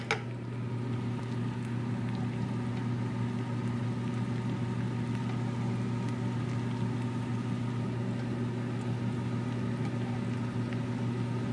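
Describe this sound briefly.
Wooden chopsticks tapping and scraping quickly against a ceramic-coated frying pan as egg and onion are stirred over a light sizzle.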